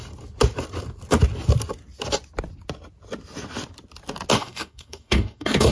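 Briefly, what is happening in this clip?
Scissors snipping through a cardboard toy box and the box being handled, with scattered sharp clicks.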